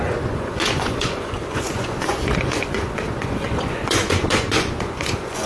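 Hands handling plastic and silicone fidget toys: irregular sharp clicks and light rustling, with a quick run of louder clicks about four seconds in.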